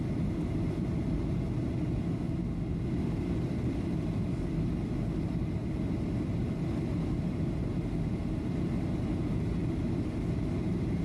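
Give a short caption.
Steady low rumble of a Boeing 737-800's cabin in descent, its CFM56-7B engines and the airflow heard from a window seat over the wing, with a faint thin whine throughout.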